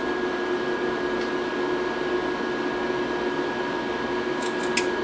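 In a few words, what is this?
oscilloscope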